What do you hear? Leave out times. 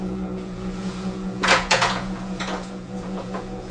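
A steady low hum made of several constant pitches.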